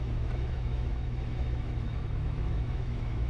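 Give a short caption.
New Holland TT4.65 tractor's diesel engine running under load as it pulls a mounted plough through the soil, a steady low drone.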